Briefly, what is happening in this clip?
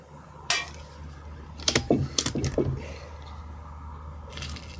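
Sharp clicks and knocks of handling.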